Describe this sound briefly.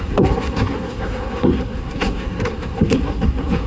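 Shepherd-husky mix dogs and puppies playing on a wooden deck: scattered clicks and knocks of paws and claws on the boards.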